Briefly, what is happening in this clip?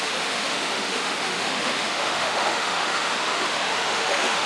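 Märklin H0 model trains running on metal M-track: a steady rushing rumble of wheels and motors on the track.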